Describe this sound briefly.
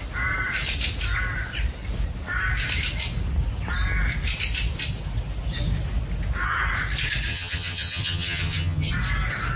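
Several wild songbirds singing and calling together: short chirps, fast trills and runs of repeated high notes, over a steady low rumble.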